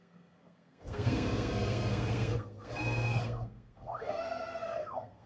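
A CNC-converted BF30 milling machine's axis drive motor moving the table at high feed. The sound starts suddenly about half a second in as a loud mechanical whine and rattle, dips briefly, and later turns into a whine that rises and falls in pitch a few times as the motor speeds up and slows down.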